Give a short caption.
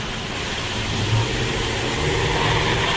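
A car engine running.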